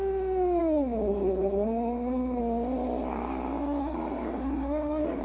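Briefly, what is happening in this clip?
Cat yowling.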